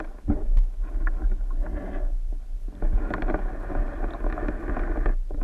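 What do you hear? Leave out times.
Water sloshing and rumbling against a submerged camera housing as the camera is moved about under water.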